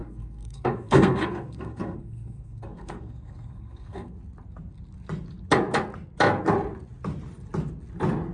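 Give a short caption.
Hollow clay bricks being pulled from rubble and set down on a pile.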